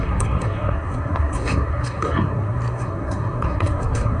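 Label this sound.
tennis racket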